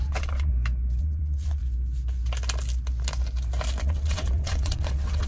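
Plastic-and-foil packaging of a freeze-dried military ration pouch crinkling and rustling as it is handled, with many small crackles throughout.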